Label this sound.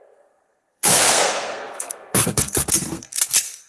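rifle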